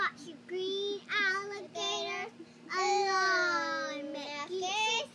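A young girl singing unaccompanied in short phrases, with a long held note in the middle that slowly drifts down in pitch.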